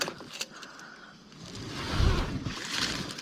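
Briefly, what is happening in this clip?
Short metallic clicks and rattles of a bicycle being handled, its broken rear derailleur and gear cable being worked on.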